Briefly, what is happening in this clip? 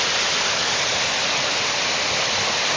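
Mountain stream rushing over rocks and small rapids, a loud, steady rush of water.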